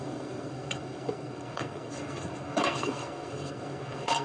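Metal tools and parts clinking during car wheel and brake work: a sharp double clink about two and a half seconds in, then two more near the end, each with a brief ring.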